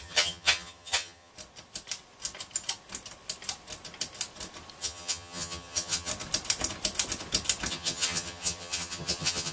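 Push-button switches on a Hacker Super Sovereign RP75 transistor radio being pressed over and over, clicking, working in the squirt of lubricant just given to them. The clicks are scattered at first and come quickly, several a second, from about halfway through.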